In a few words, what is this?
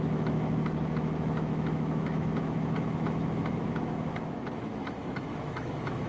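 truck engine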